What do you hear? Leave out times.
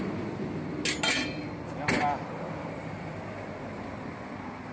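Stainless-steel ladles and lids clinking against steel serving pots: several sharp metallic clinks that ring briefly, over a steady background of street noise and voices.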